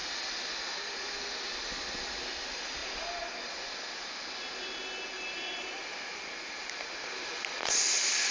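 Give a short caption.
Steady hiss of outdoor background noise.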